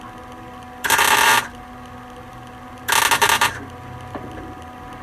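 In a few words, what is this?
welder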